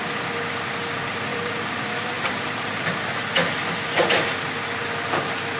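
Diesel engines of an excavator and a dump truck running steadily while the excavator loads soil into the truck, with a few sharp clanks and knocks near the middle.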